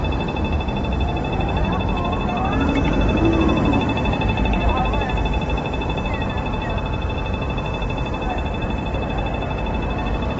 Sint-Jans-Molenbeek, Belgium - Brussels traffic light bleeps
One of the most noticeable sound of Brussels are the traffic light bleeps, which play fast when you can cross and slow when you cannot. There loudness responds to noise. A loud sound increases the volume, which reduces again when it is quieter.
Molenbeek-Saint-Jean, Belgium, 15 February 2016, ~10:00